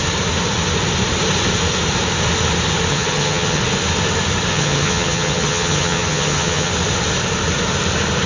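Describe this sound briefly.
Claas Lexion 600 Terra Trac combine harvester running steadily under load while cutting oilseed rape: a loud, even drone from the engine and threshing machinery, with hiss from the crop going through the header.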